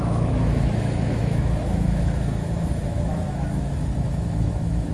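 Steady low mechanical hum with a rumble beneath it, like a motor running continuously.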